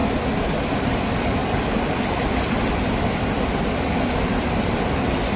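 Steady rushing of a fast stream, an even hiss and rumble of running water with no breaks.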